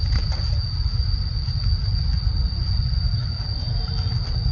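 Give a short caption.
An insect's steady, high-pitched trill held on one unchanging tone, over a low rumble.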